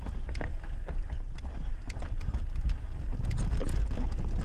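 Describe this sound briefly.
Mountain bike ridden along a dirt singletrack: a loud rumble of wind on the bike-mounted camera's microphone and of tyres on dirt, with frequent rattles and knocks from the bike as it goes over bumps.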